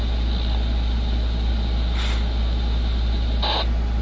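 Steady low hum of room and equipment background noise, with two brief soft noises, one about two seconds in and one shortly before the end.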